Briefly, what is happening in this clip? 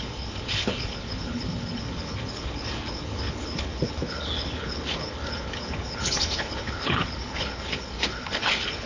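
Tufted titmouse moving about a platform feeder: several sharp taps and wing flutters.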